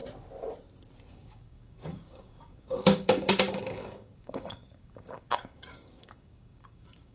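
Swallowing gulps of water from an insulated bottle, heard close up, with the bottle knocking and clicking as it is handled.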